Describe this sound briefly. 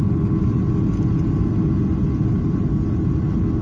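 Inside the cabin of a Boeing 737 airliner during its take-off roll: the jet engines run at take-off power with a steady low roar and a couple of steady whining tones, over the rumble of the wheels on the runway.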